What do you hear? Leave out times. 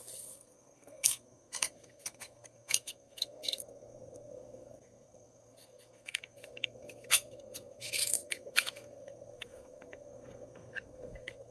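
Small plastic containers of slime add-ins being handled and opened: scattered sharp clicks and taps of plastic, with pieces set down lightly.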